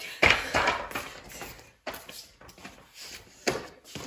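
A basketball bouncing on a concrete floor: a loud bounce about half a second in, then a few weaker ones dying away, and another loud thud near the end.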